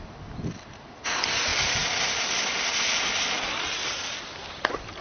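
A lighter clicks, then about a second and a half in the fuse of a K 65 firecracker catches and hisses loudly and steadily for about three seconds before fading. Near the end comes one short sharp plop as the lit firecracker is thrown into the water.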